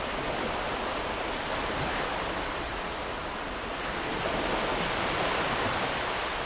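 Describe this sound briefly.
Ocean waves breaking and washing up a sandy beach: a steady hiss of surf that swells a little now and then.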